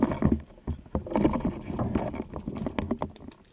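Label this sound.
underwater splashing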